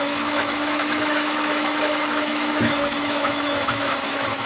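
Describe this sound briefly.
A few clicks.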